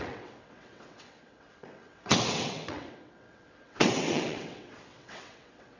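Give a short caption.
Lead-hand punches (jabs) smacking into padded gear.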